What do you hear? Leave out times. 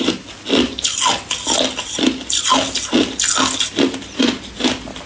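Close-miked crunching and chewing of hard ice balls bitten in the mouth: many sharp cracks and crunches in quick succession, with brief pauses between bites.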